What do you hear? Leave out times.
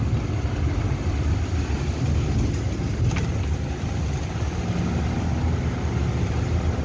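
Car driving on a dirt road, heard from inside the cabin: a steady low rumble of engine and tyres.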